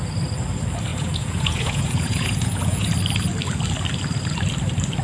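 Water trickling and spattering off a bamboo-framed lift net (branjang) as it is hauled up out of a river, the spatters starting about one and a half seconds in.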